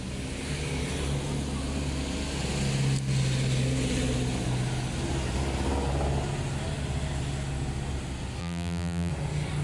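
Street traffic with a motor vehicle's engine running close by, a steady low hum. The sound drops out for an instant near the end.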